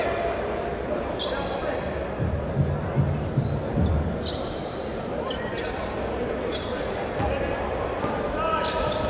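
Basketball court sounds: sneakers squeaking on the hardwood floor in many short, high chirps, and a ball bouncing, over the low murmur of the arena crowd and players' voices.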